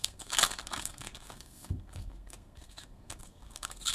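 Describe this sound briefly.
Cellophane trading-card pack wrappers crinkling and tearing as packs are opened and cards handled.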